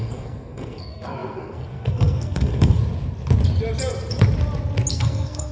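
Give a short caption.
Basketball bouncing and thudding on a hardwood gym floor in repeated sharp knocks, the sound carrying in a large indoor hall, with players' voices calling out over it.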